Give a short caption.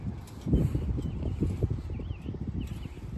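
Footsteps on mown grass and the handling of a carried phone.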